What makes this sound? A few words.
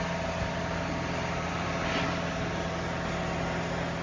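ship machinery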